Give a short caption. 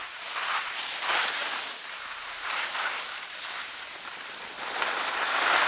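Skis hissing and scraping over packed snow on a downhill run, the noise swelling and fading in several long waves as the skier turns.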